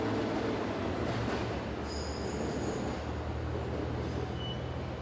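ET122 diesel railcar's engine running with a steady low hum, growing slightly quieter. A brief faint high-pitched squeal comes about two seconds in.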